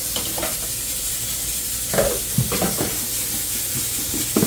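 Chicken frying in hot oil in a covered pot, a steady sizzle, with a few short knocks of a meat fork and plastic bowls around two to three seconds in and again near the end.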